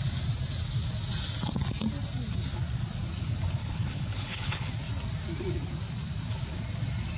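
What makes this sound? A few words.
insects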